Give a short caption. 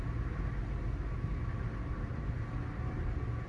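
Steady road noise of a car cruising on a highway, heard from inside the cabin: a low rumble of tyres and engine with a hiss over it.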